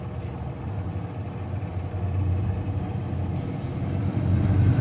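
A low, steady engine hum, like a vehicle idling, growing louder toward the end.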